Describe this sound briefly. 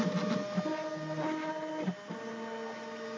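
Self-built Ultimaker-style 3D printer printing.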